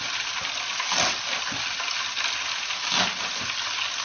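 A dull kitchen knife cutting through green onions on a cutting board, two strokes about two seconds apart, over a steady sizzle of frying.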